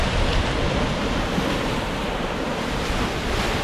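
Wind buffeting the microphone over sea waves washing against a rock breakwater, a steady noisy rush heaviest in the lows. It cuts in suddenly right at the start.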